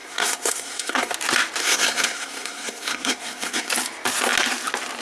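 Paper wrapping and a plastic bottle crinkling and rustling in the hands, in irregular crackles, as clear tape is slit with a pen-style craft knife.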